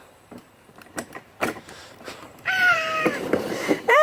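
Light plastic knocks and clatter as a toddler climbs into a plastic ride-on roller coaster car. About two-thirds of the way in, the car starts rolling down the hollow plastic track with a rumble, and a child's high squeal rises over it, falling slightly in pitch.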